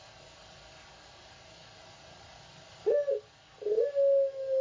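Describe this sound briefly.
Puter pelung (Barbary dove) cooing.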